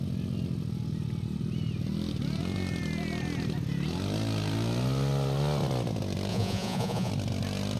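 Dirt bike engine running and being revved as the rider works the bike out of deep mud. The revs climb about four and a half seconds in and fall back a second or so later. Crowd voices are heard underneath.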